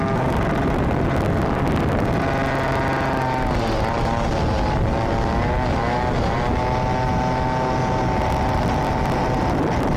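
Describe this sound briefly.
Small 50cc two-stroke motorcycle engine heard from on board at riding speed. Its pitch climbs several times as the throttle opens and drops back when it eases off, with a steady rush of wind on the microphone.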